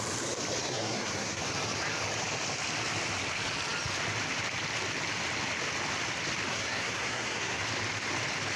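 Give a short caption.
Water gushing from a solar-powered tube well's discharge pipe and splashing into a concrete tank.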